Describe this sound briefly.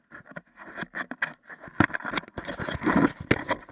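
Handling noise of a small camera being pulled out from under a van.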